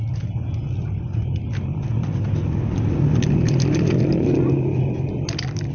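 A vehicle engine's low, steady rumble that swells for a couple of seconds around the middle and then eases off, with a few sharp clicks near the end.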